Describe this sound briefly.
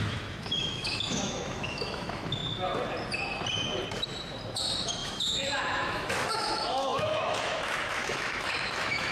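Basketball game on a hardwood court: the ball bouncing, with short high sneaker squeaks on the floor and players calling out to each other.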